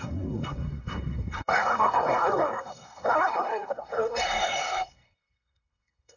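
Dogs growling and snarling in a scuffle, loudest in the middle. About four seconds in, a short steady horn blast of about half a second.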